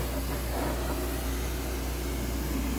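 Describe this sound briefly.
Pressure washer spraying a hard jet of water into a car's wheel well: a steady hiss of spray over the low, even hum of the machine.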